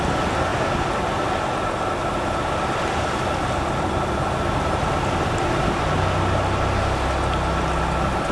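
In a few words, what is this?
sea wind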